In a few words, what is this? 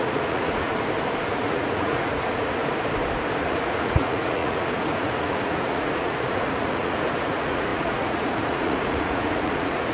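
ambient noise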